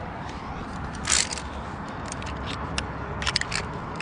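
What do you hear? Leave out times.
Via ferrata lanyard carabiners clicking and scraping against the steel safety cable as they slide along it and are handled, in short separate strokes.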